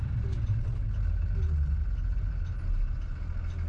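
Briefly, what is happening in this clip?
Blue Bird school bus driving, heard from inside the cabin: a steady low engine rumble with road noise.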